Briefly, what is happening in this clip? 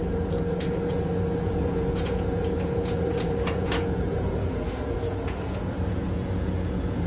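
Steady hum of the M7 railcar with scattered clicks.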